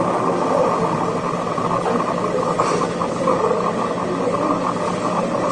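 Steady, even rumble of distant city and rail-yard noise heard from high above, with no distinct events standing out.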